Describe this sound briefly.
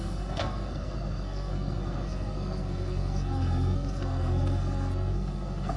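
JCB 3DX backhoe loader's diesel engine running steadily under load as its front bucket shoves soil.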